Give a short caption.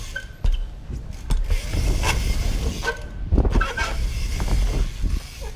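BMX bike riding a ramp, its tyres rolling over the surface with repeated knocks and rattles from the bike as it drops in and turns. A heavy, uneven rumble of wind buffets the microphone throughout.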